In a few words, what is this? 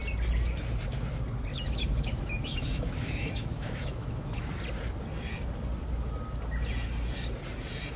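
bird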